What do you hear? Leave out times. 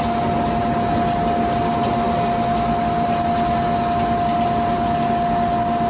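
CNC lathe running, its spindle turning a metal bar in the chuck while a turret tool cuts it with coolant spraying.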